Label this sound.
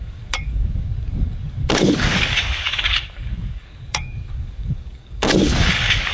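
rifle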